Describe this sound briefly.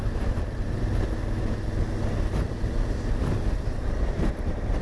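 Honda Africa Twin motorcycle's parallel-twin engine running at road speed, with wind buffeting the microphone.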